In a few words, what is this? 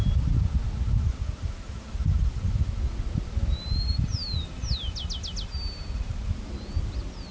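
songbird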